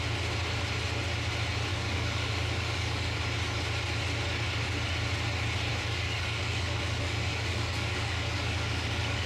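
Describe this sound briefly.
Diesel railcar engine idling while the train stands at a station.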